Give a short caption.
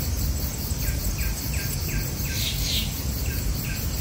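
Insects, crickets among them, calling in a steady high chorus.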